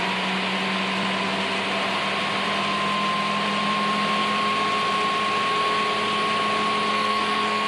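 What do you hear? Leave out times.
Smeal pumper's fire pump and diesel engine running under load: a steady drone with a high whine over a rushing hiss.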